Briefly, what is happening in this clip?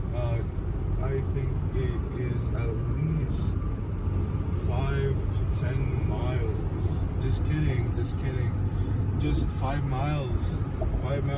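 Steady road and engine rumble inside a moving car's cabin at highway speed, with a person's voice talking over it.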